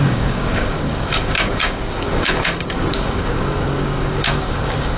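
Several sharp clicks from the MFJ-945E's rotary inductance switch being turned through its detent positions, in two quick groups and one more near the end.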